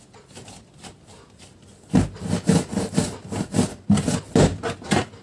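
Palms rolling a log of yeast bun dough back and forth on a kitchen countertop: a quick run of soft rubbing strokes starting about one and a half seconds in, with one sharper knock near the end.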